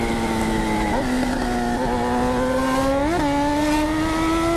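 Honda CB1000 inline-four motorcycle engine with a straight-pipe exhaust, heard from the rider's seat while riding: steady cruising revs climbing slowly, with a small step up about a second in and a brief rise and fall in revs about three and a half seconds in.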